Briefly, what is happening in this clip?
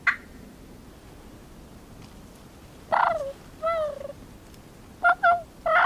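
Turkey calls.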